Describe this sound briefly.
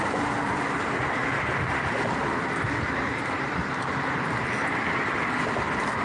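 Steady rumble of road traffic crossing the highway bridge alongside.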